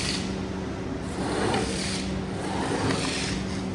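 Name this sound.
rug cleaning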